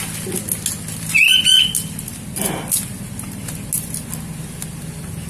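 Small clicks and rustles of hands trimming the legs and wings off grasshoppers, with a short high bird call, the loudest sound, about one and a half seconds in.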